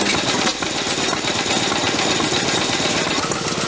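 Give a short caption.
Antique stationary gas engine, a 1910 Root & Vandervoort 6 hp, running with a steady, rapid mechanical clatter.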